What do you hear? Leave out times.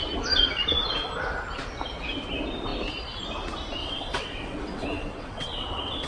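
Birdsong, short chirping phrases, over a faint steady rush of river water.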